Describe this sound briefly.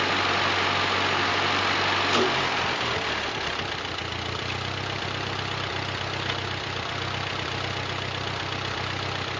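A 1948 Ford 8N tractor's four-cylinder engine runs steadily under load, driving a PTO-powered finish mower while mowing in third gear.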